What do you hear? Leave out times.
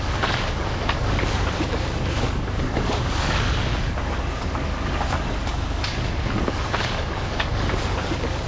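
Wind buffeting the microphone with a steady low rumble, over the hiss of water rushing along the hull of a sailboat under way.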